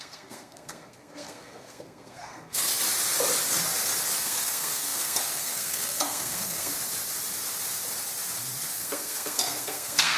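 Pump-saver protectant spraying out under pressure as a sudden steady hiss that starts about three seconds in and lasts about seven seconds, frothing into foam.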